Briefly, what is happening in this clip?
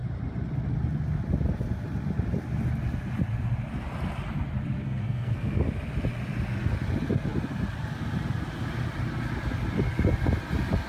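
Ford Super Duty pickup's engine running under load while its wheels spin in mud as it is towed free on a strap. The engine note holds steady.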